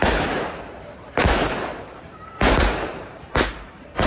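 Aerial fireworks going off in quick succession: about seven sharp bangs, several in close pairs, each with an echoing tail.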